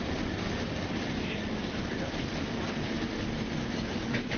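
PCC streetcar running along the track, heard from inside the cab: a steady rumble of wheels on rail with a steady low hum underneath, and a few short clicks near the end.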